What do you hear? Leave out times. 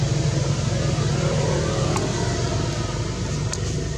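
A steady low rumble.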